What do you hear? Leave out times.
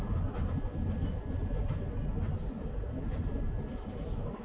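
Passenger train running on the rails: a steady low rumble with faint scattered clicks.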